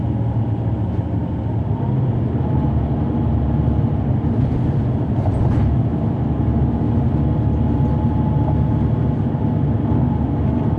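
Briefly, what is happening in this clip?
Cabin sound of a 2004 Neoplan AN459 articulated transit bus under way, its Caterpillar C9 ACERT diesel engine running steadily.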